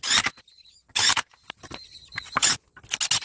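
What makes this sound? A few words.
hand tool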